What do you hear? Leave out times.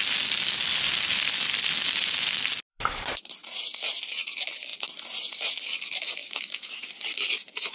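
Thin batter sizzling on the hot plate of an electric crepe maker, a steady hiss.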